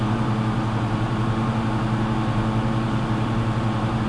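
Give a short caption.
Steady electric machine hum at a constant pitch, like a fan or motor running continuously.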